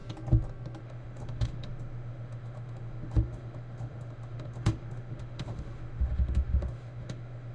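Scattered clicks and taps of a computer keyboard and mouse, a handful spread over several seconds, over a steady low electrical hum.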